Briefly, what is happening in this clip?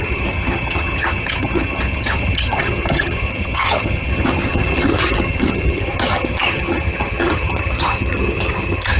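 A person chewing breaded calamari rings, with faint, irregular crunches of the crisp breading.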